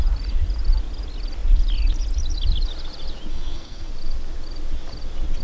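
Evening outdoor ambience: a bird sings a short warbling phrase about one and a half seconds in, over a run of short high chirps repeating a few times a second and a low wind rumble on the microphone.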